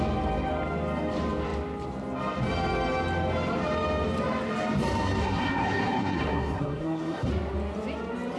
Final March of the easter procession on the streets of Madrid to Iglesia de San Miguel
Night on Sunday the 1th of April
recorded with Zoom H6 and created by Yanti Cornet